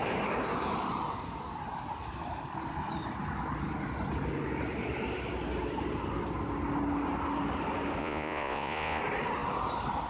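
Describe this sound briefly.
Road traffic on an adjacent multi-lane road.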